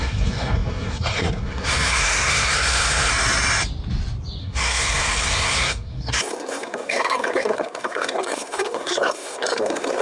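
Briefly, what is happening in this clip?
Aerosol spray adhesive being sprayed in repeated short bursts of hiss, each starting and stopping sharply.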